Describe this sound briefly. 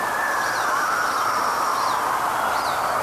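Emergency vehicle siren wailing in the distance.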